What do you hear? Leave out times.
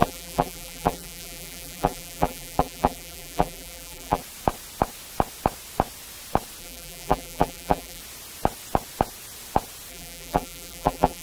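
Google TV interface navigation sounds from a Chromecast with Google TV.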